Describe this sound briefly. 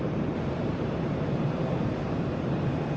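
Steady machine running noise, a loud even rush with no distinct pitch or rhythm.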